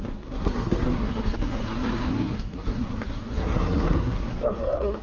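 Mountain bike riding over a trail: a steady rushing noise with many small knocks and rattles from the tyres and bike on rough ground. About four and a half seconds in, two short tones rise and fall.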